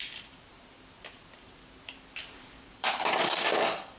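Light clicks of plastic cosmetic sticks being handled, then, about three seconds in, a second-long clatter and rustle as the products are put down and the next ones picked up.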